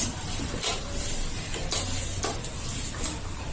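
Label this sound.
cutlery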